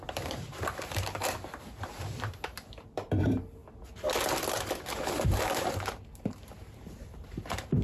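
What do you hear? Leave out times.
Canvas tote bag rustling and crinkling as items are lifted out by hand, with a few knocks as a drink can and a boxed sandwich are set down on a desk.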